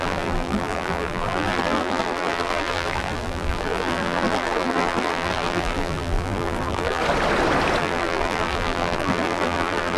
Soundscapes > Nature
250814 210715 PH Masasa beach at night
Masasa Beach at night. I made this recording at night, on a beautiful sand beach called Masasa beach, located in the south of Tingloy island, in Batangas province, Philippines. One can hear waves and wavelets lapping the sand, and a cricket in the background. Recorded in August 2025 with a Zoom H5studio (built-in XY microphones). Fade in/out applied in Audacity.
ambience, atmosphere, beach, calm, coast, cricket, evening, field-recording, island, night, ocean, Philippines, relaxing, sand, sea, seaside, shore, soundscape, tingloy, water, wavelets, waves